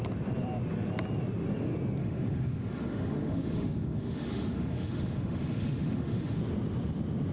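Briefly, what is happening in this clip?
Steady, rough wind noise buffeting an outdoor camcorder microphone.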